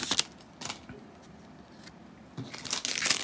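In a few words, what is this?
foil wrapper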